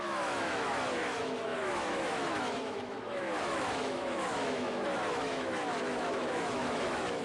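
NASCAR Truck Series race trucks' V8 engines at full throttle, passing close one after another in a pack. Each engine note drops in pitch as it goes by, with several overlapping, and the noise eases off near the end.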